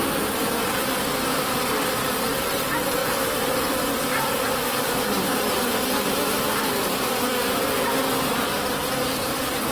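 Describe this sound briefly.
Many honeybees buzzing at a hive entrance: a steady, dense hum.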